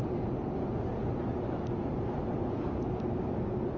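Long metro escalator running: a steady mechanical rumble with a constant low hum, and a few faint ticks.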